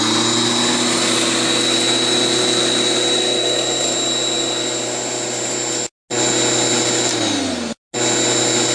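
Ryobi 13-inch 11-amp corded electric lawn mower's motor and blade spinning up and running with a steady whine, broken off abruptly twice for a moment. Near the end it winds down in pitch as the hand lever is released.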